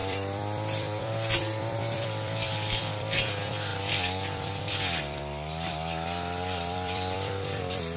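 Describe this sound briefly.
Backpack brush cutter's engine running at high revs while slashing grass and scrub.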